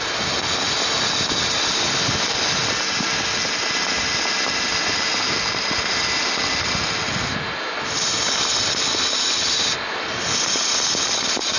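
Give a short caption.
A gouge cutting into the face of a large laminated wooden platter spinning on a wood lathe.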